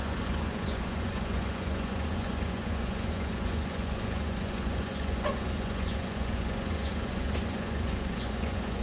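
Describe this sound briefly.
Motorcycle engine running.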